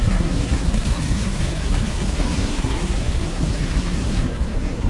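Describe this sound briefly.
Ocean waves washing on a rocky shore, heard through a steady, uneven low rumble of wind on the microphone.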